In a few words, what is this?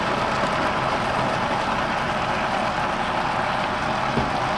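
frying pan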